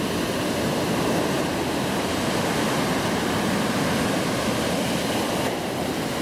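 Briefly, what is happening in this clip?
Small sea waves washing up over a sandy, pebbly beach and drawing back, a steady rushing wash.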